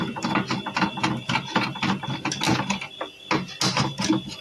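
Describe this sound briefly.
Irregular clicks, taps and rattles from hands handling wires, connectors and metal parts inside an open inverter as it is reassembled.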